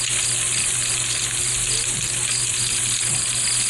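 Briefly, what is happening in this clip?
Crickets chirping steadily, over a campfire crackling and popping with many small irregular snaps.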